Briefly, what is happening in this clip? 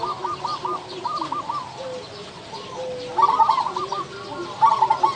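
Zebra doves (perkutut) cooing: quick runs of short, bubbling cooing notes.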